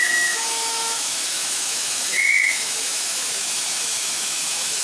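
Steady hiss of steam from a miniature live-steam locomotive, with two short toots of its steam whistle about two seconds apart, the second louder.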